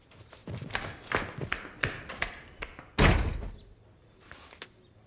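A run of about six quick knocks, then a heavy thump about three seconds in: a door slammed shut.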